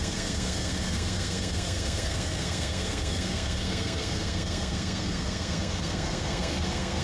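Engine running steadily at a constant low pitch.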